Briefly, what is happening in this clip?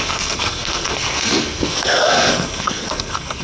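Samoyed puppies sniffing and scuffling about.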